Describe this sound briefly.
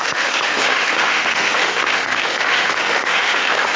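Audience applauding: dense, steady clapping that starts all at once and keeps going without a break.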